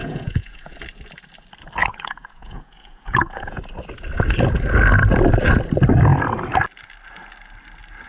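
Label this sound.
underwater water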